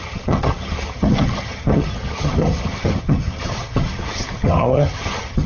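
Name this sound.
mill machinery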